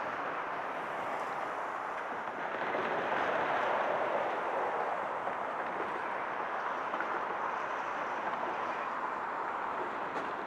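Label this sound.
road traffic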